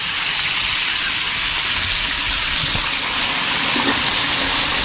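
Barracuda steaks frying in hot oil in a wok: a steady sizzle.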